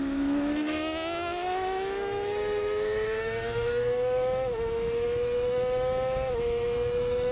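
Yamaha YZF-R6's 599 cc inline-four engine at full throttle out of a corner, revs climbing steadily to a high scream, then two quick upshifts, about 4.5 and 6.5 seconds in, each a brief dip in pitch before the revs climb again.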